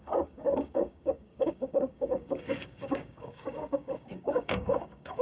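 Domestic hens clucking: a steady run of short clucks, about three a second, with a couple of sharp knocks near the end.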